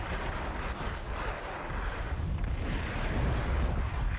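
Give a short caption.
Wind buffeting the microphone: a loud rushing rumble that swells and dips.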